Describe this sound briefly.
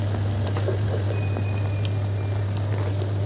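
Batter-coated potato pakoras deep-frying in hot oil in a karahi: a steady sizzle with scattered small crackles.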